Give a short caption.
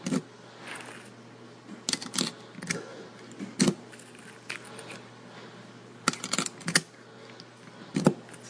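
Irregular metallic clicking and clinking of small hard objects being handled on a shooting-range bench, with a few louder knocks.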